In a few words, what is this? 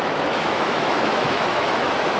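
river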